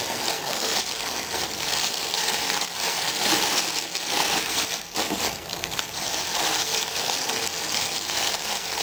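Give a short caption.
Clear cellophane crinkling continuously as it is wrapped around a gift basket and gathered and twisted at the top by hand, a dense run of small crackles.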